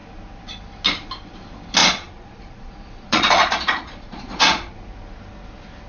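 Ceramic plates and dishes clattering as they are loaded into a dishwasher's racks: four separate clinks and knocks, one of them a short rattling run.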